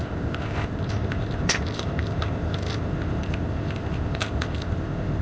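Close-miked mukbang eating sounds: wet chewing with irregular mouth clicks and smacks as a mouthful of raw minced meat mixed with raw egg is eaten, over a faint steady hum.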